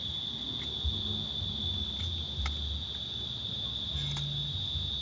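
Steady, high-pitched insect chorus, one unbroken shrill tone, with a faint low rumble beneath it.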